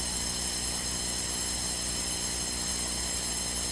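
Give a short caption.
Steady electrical hum with a faint hiss on the aircraft's radio and intercom audio feed between transmissions, even in level throughout.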